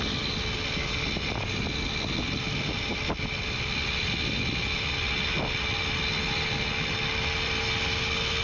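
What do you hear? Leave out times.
Jawa Babetta 210 moped's 50 cc two-stroke single-cylinder engine buzzing steadily at cruising speed, its pitch holding constant, over a low rush of wind on the microphone.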